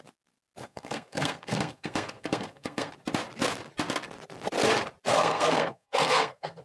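Slime-filled rubber balloon handled and squeezed between the hands: a run of short, uneven squishing and rubbing noises that start about a second in and are loudest around five to six seconds in.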